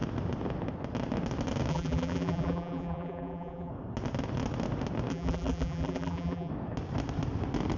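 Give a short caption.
Large fireworks display going off.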